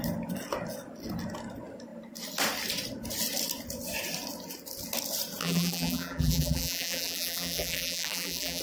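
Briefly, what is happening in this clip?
Plastic bubble wrap crinkling and rustling as it is handled and cut open with scissors, with scattered sharp clicks.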